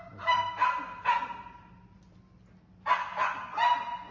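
A dog barking in two quick runs of three short, high-pitched barks: one about half a second in, and another from about three seconds in.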